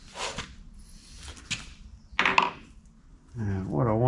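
A mallet knocking on a lathe's steel cross slide while a gib strip is being fitted: a soft knock under a second in and a louder, slightly ringing knock a little past halfway. A man's voice starts just before the end.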